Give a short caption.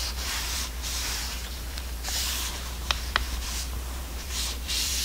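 A cloth wiping down a rifle.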